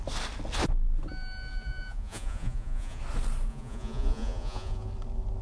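A car being driven, heard from inside the cabin, with a steady low engine and road rumble. There are a few knocks near the start and a single steady beep lasting under a second about a second in.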